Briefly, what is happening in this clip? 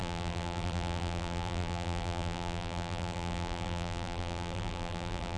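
Cessna 172's piston engine and propeller droning steadily, heard inside the cabin on final approach to landing, with a steady hiss of air over the airframe. The engine note shifts in pitch a couple of times.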